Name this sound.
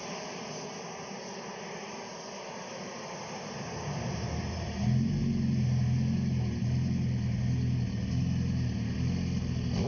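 motorcycle engine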